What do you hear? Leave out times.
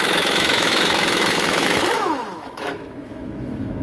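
Air impact wrench hammering on a rust-seized rear U-bolt nut of a 1968 Chevy C-10 pickup, backing it off.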